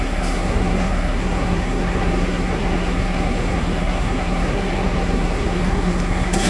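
Steady mechanical hum of an idling CNC lathe with a few constant tones, and two faint light clicks, about half a second in and near the end, as a tool is seated by hand in the live-tool collet.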